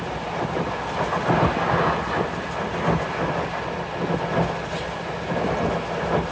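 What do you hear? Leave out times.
Scania DC9 9.0-litre five-cylinder diesel of a Scania N94UB Omnicity bus running steadily under way, heard from inside the saloon. Wind buffets in through the open windows over the engine.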